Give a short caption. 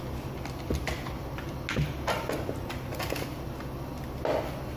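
Irregular clicks and light knocks of hard plastic and metal parts being handled, as the Makita DUX60 power head's plastic motor housing is worked onto its aluminium shaft coupling. The sound is a scattering of single sharp taps.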